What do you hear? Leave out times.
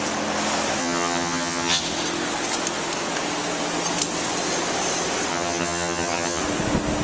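Large drum-type dyno cooling fan blowing steadily with a low hum. Scattered sharp metallic clicks and clanks from tie-down ratchet straps being fitted to the car.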